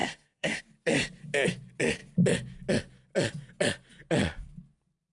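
A rhythmic run of about eleven short, sharp vocal bursts, roughly two a second, each dropping in pitch, with a low hum beneath in the middle; it stops about four and a half seconds in.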